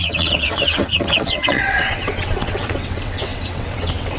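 Young white leghorn chickens clucking and calling: a flurry of short high calls in the first couple of seconds that thins out to fainter, scattered calls.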